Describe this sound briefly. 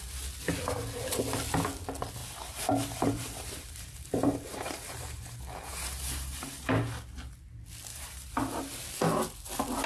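Baking paper and plastic wrap crinkling and rustling as a block of nugget mixture is turned out of a metal loaf tin, with a few sharper light knocks among the rustling.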